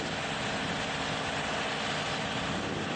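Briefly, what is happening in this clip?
Excavator-mounted vibratory hammer working a steel sheet pile, with the excavator's engine: a loud, steady mechanical drone with a constant hum.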